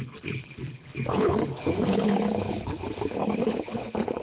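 Lions growling and roaring in a fight, a louder call about one and a half seconds in, then a run of rough growls that stops just before the end.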